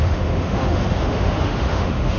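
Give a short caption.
Wind buffeting the microphone in a steady low rumble, over the wash of water in the bay.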